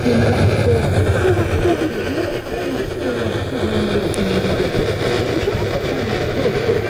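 A GE Superadio's speaker playing a weak long-distance AM signal on 1700 kHz: faint, barely intelligible talk buried in steady static and hiss.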